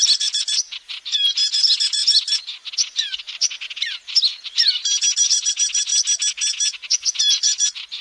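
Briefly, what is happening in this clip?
Lure-call recording for trapping or attracting small birds: many small songbirds chirping and twittering over one another in a dense, high-pitched chorus of rapid trills and short sliding notes, the same phrases recurring again and again.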